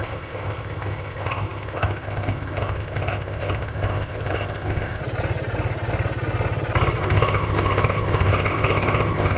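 Tractor diesel engine running steadily at low revs, growing a little louder with a higher whine about six and a half seconds in.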